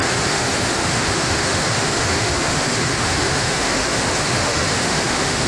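Rain-swollen stream in spate, fast white water rushing down a rocky channel: a steady, even rush of water.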